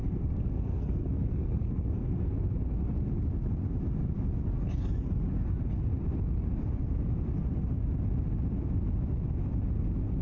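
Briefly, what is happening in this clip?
Steady low cabin noise of an Airbus A321 airliner on final approach, engine and airflow noise heard from a window seat, holding an even level throughout.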